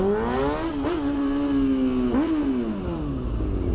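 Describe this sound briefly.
Kawasaki ZX-6R 636 inline-four sport-bike engine heard from the rider's seat, its pitch rising and falling repeatedly as it accelerates and slows in traffic.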